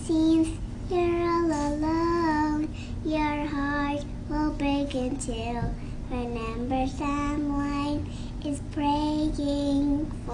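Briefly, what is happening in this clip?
A young girl singing into a headset microphone, holding each note with short breaks between phrases, over a steady low hum.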